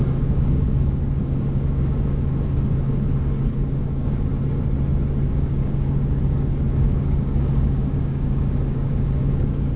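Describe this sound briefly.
Helicopter in flight heard from on board: a loud, steady drone of engine and rotor with a strong low hum that does not change.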